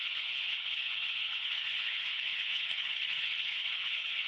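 Steady, loud hiss from a handheld aviation radio receiving an open transmission: the pilot's push-to-talk button is stuck on, keeping his transmitter keyed.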